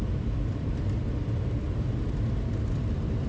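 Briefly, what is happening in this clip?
Jet airliner accelerating on its takeoff roll, heard from inside the cabin.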